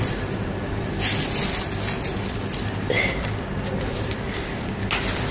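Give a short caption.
Kittens scuffling on a bedspread and batting at a bundle of dry broom straws: faint rustling and scratching.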